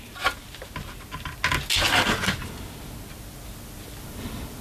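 Small clicks and rattles of test leads and probes being handled and placed on a circuit board, a cluster of them over the first two and a half seconds, loudest about two seconds in.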